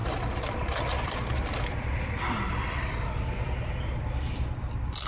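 Steady low rumble of a car's cabin, with scattered light clicks and rustles of eating from a plastic take-out bowl. A louder crackle comes near the end.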